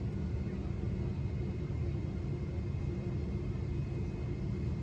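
Cabin noise of a Boeing 777 airliner rolling slowly on the ground: a steady low rumble from the jet engines and the wheels, with a faint steady hum above it.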